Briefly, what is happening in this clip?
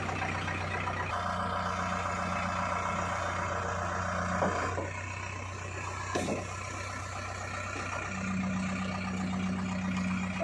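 JCB 3DX backhoe loader's diesel engine running steadily, louder in some stretches and quieter in others.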